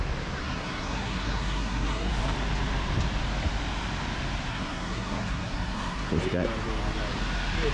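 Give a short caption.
An engine running steadily as a low hum.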